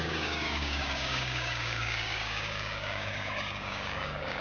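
Curtiss P-40 Kittyhawk's V-12 piston engine and propeller on a low fast pass. The engine note drops in pitch about a second in as the fighter goes by and draws away, with a swirling, phasing sweep in the sound as it passes.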